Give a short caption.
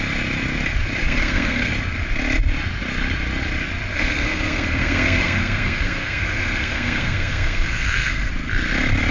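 Honda CRF450 single-cylinder four-stroke motocross engine ridden hard, revving up in rising sweeps a few times, with stretches of steadier running in between.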